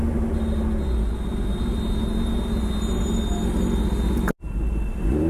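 Kawasaki ZX-10R's inline-four engine running through an Arrow aftermarket exhaust at low road speed. The sound cuts out for an instant a little before four and a half seconds in, and a short rising rev follows near the end.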